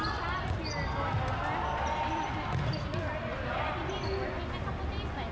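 Dodgeballs being thrown and hitting the gym floor and players in several sharp thuds, the loudest about two and a half seconds in, with players' voices calling out across the hall.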